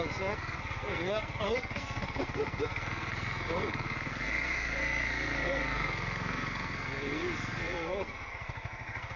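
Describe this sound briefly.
A vehicle's engine running steadily at low speed.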